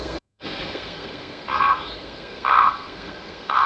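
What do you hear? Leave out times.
Common ravens calling.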